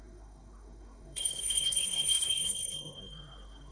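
Altar bells shaken in a rapid ringing burst for about a second and a half, starting just over a second in, then one high tone ringing on and fading away: the bell signal for the elevation of the consecrated host.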